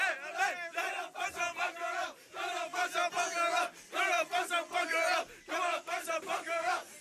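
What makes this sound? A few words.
crowd chant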